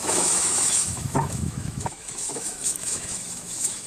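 Cut green fodder rustling as it is tipped out of a plastic can into a plastic drum feeder, with one sharp knock about one and a half seconds in; fainter rustling follows.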